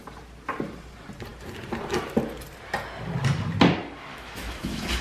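Handling noise: a series of knocks and clicks as dog leashes and collars are picked up from a drawer and a wooden tabletop, the loudest knock nearly four seconds in.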